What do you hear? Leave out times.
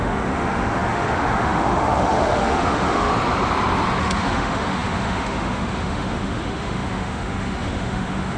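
Road traffic: two vehicles pass one after the other, each swelling up and fading away, over a steady background hum.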